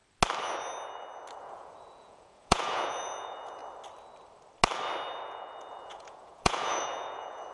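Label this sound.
pistol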